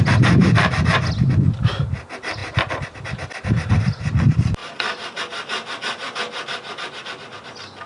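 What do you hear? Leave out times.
Coping saw cutting the profile of a primed chair rail molding for a coped inside corner.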